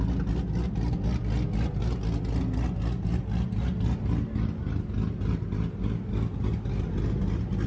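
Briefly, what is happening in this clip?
Loud performance-car engines idling and revving as cars roll slowly past.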